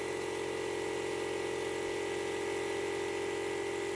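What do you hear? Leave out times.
Airbrush spraying in short hissing bursts with gaps between.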